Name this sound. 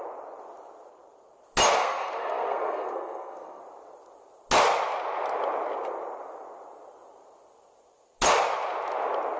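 gunshot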